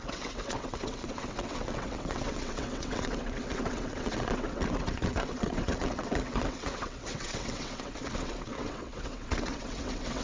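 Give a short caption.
Mountain bike descending a dirt trail: a steady rush of wind on the camera microphone mixed with tyres on dirt and the bike rattling, with a few brief lulls.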